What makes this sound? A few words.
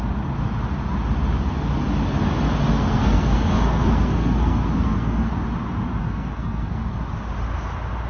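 background noise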